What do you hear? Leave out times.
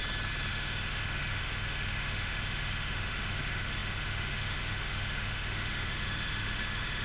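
Helicopter heard from inside its cabin: a steady, fast rotor beat under the engine hum, with a constant high whine on top.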